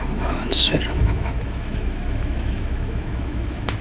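A short breathy exhale or whisper from a person about a second in, then a single sharp click near the end, over a steady low hum.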